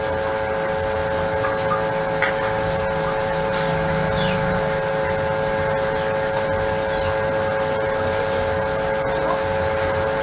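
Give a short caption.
Steady electrical hum with a high whine over a hiss, starting suddenly and holding even, with a few faint clicks.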